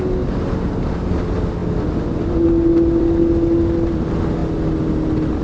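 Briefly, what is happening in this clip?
Honda CBR650F's inline-four engine running at a high steady cruise, with wind noise on the microphone.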